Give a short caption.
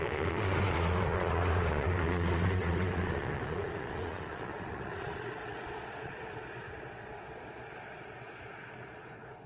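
Two motor vehicles passing by on the road, one after the other: each engine and its tyre noise grows louder, peaks and fades away.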